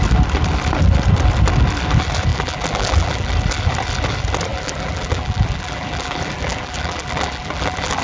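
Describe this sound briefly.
Wind noise buffeting the microphone of a camera riding on a road bicycle, coming in low gusts, over steady road and tyre noise.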